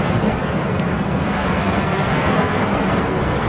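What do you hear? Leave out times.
A cargo ship's engine running with a steady low drone, under the rush of wind on the microphone and moving water.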